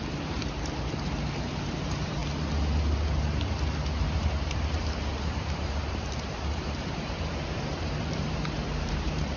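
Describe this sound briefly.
Heavy rain falling: a steady hiss with many single drops ticking through it, over a low rumble.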